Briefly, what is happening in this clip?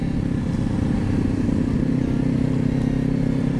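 Parallel-twin sport motorcycle engine running at a steady cruising speed, heard from the rider's seat, with a constant pitch and wind and road rumble underneath.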